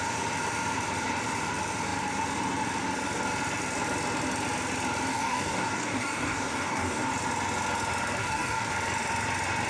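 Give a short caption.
Honda PAX EVE scooter engine running steadily with a light, high-pitched note.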